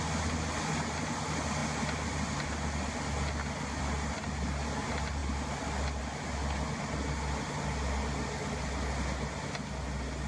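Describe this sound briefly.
De Havilland DHC-6 Twin Otter's twin Pratt & Whitney PT6A turboprops and propellers giving a steady low drone, mixed with the rumble of the main-gear tyre rolling along the runway after touchdown.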